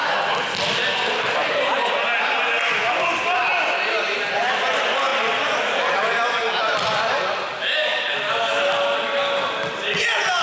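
A ball bouncing and being struck during a four-square bounce game on a sports-hall floor, with several people talking and calling out over it in the echoing hall.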